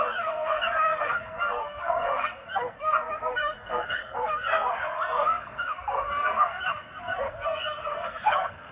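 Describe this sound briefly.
A pack of beagles baying on a rabbit track, many voices overlapping in a full chorus.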